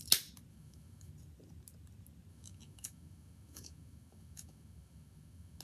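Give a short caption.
Plastic wrapping on a Mini Brands capsule ball being picked and peeled off with fingernails.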